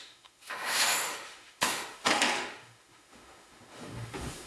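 Handling sounds while a padded envelope, keys and scissors are put down on a wooden table: a rustle, two sharp knocks, then a few dull thumps near the end.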